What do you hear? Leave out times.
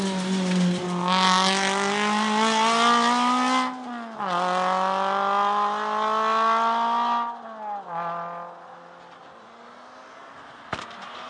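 A small rally car's engine revving hard up through the gears, its pitch climbing and dropping back at each shift.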